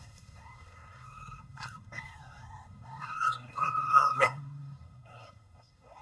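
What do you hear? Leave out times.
Puppy whining and whimpering.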